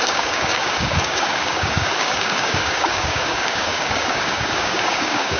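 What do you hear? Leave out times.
Muddy mangrove creek water flowing and lapping steadily, with scattered faint ticks.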